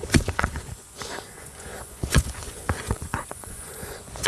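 Pickaxe striking into dirt while digging a trench, a sharp thud roughly every two seconds.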